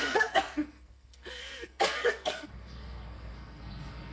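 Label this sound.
cough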